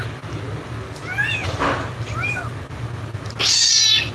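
Very young tabby kitten meowing while being syringe-fed: a few short mews that rise and fall, then a louder, longer cry near the end.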